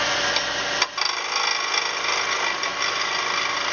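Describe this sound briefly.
Wood lathe spinning a wooden pen blank while a skew chisel shaves it to final shape: a continuous scraping hiss of wood being cut over the lathe's running hum.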